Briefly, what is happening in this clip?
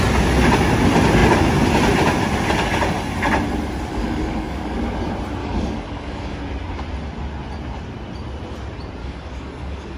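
Sydney Trains double-deck electric passenger train running through the station.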